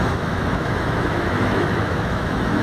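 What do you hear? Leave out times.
Steady traffic noise in a jammed city street: idling cars and a continuous rushing noise, picked up by a phone held out of a car window.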